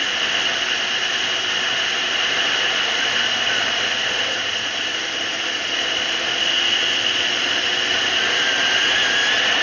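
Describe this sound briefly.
Steady wind rush over an action camera on a moving Suzuki GSR750 motorcycle, with the bike's inline-four engine running faintly underneath.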